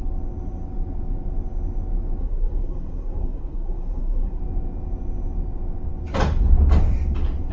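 Inside a standing JR 115-series electric train car, a steady hum from the car's equipment. About six and a half seconds in, the pneumatic sliding doors close with hissing air and clunks, loudest just before the end.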